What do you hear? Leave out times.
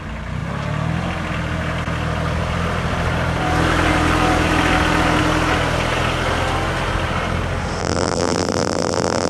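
Compact tractor engine running steadily while the tractor is driven and its backhoe digs.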